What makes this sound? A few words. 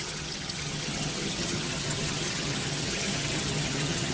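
water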